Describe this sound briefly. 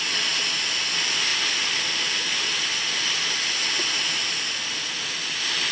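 Hot-air rework station blowing a steady hiss from its nozzle onto a chip being desoldered.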